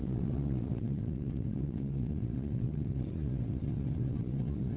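Airbus A330-300 airliner heard from inside the cabin during descent: a steady low rush of engines and airflow, with a low hum running under it.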